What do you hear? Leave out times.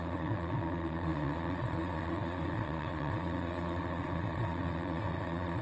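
Cessna Grand Caravan's single turboprop engine and propeller heard from inside the cabin in cruise flight: a steady, unchanging drone.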